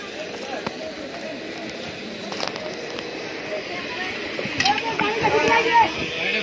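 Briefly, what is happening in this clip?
Overlapping voices of passengers crowding onto a train.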